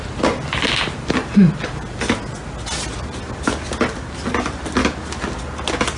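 Scattered light taps and clicks of footsteps on a wooden floor in a quiet room. A short low sound a little under one and a half seconds in is the loudest.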